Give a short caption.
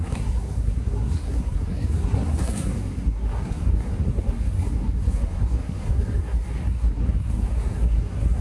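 Cabin noise of a Bogdan A09204 city bus under way: a loud, steady low rumble from its diesel engine and the road, with the body and fittings rattling.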